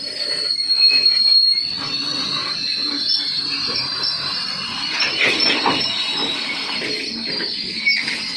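Freight train of open-top wagons rolling past close by: steady wheel-on-rail rumble with a high wheel squeal, loudest a second or two in. A couple of sharp knocks from the wagons come about halfway through and near the end.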